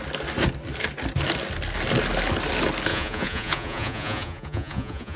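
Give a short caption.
Cardboard, crumpled packing paper and a clear plastic bag rustling and crinkling under the hands as a box is unpacked, a dense run of small crackles and clicks.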